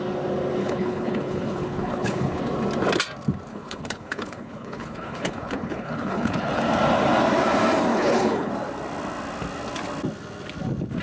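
Highway traffic passing close by: a pickup towing a travel trailer goes past at the start with a steady drone, and a second vehicle swells to the loudest point about seven seconds in before fading. Near the end the noise drops away and a few sharp clicks are heard.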